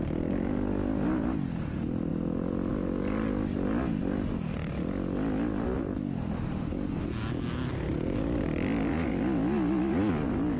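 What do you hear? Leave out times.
Enduro dirt bike engine ridden hard off-road, its revs rising and falling over and over with throttle and gear changes, with some clattering and scraping mixed in.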